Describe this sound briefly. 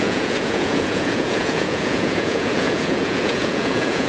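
A CSX coke train's string of freight cars rolling past at steady speed: continuous noise of steel wheels running on the rails, even in level throughout.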